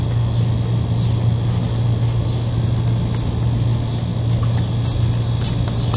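Long-handled broom sweeping a concrete floor in short, irregular scratchy strokes, with flip-flop footsteps, over a steady low hum.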